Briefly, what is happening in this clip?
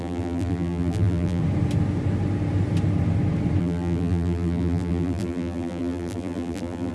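John Deere S780 combine running steadily while cutting soybeans, heard from inside its cab, with steady tones over its hum and scattered light clicks.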